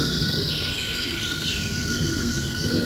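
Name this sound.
songbird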